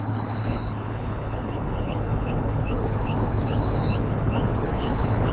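Black guillemots calling: three thin, high whistles about a second long, each falling slightly, over a run of short rising peeps about two a second. A steady low hum sits underneath.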